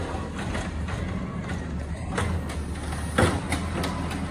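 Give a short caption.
Garbage truck's natural-gas engine running steadily while its Amrep HX-450 automated side-loader arm lifts a recycling cart, tips it into the hopper and lowers it back down.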